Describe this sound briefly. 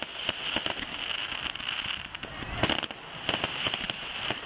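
Aerial fireworks bursting: a rapid, irregular string of sharp bangs and crackles.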